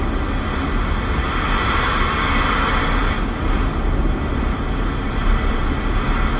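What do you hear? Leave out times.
Road and engine noise inside a moving car's cabin.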